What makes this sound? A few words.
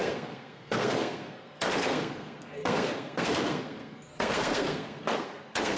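machine gun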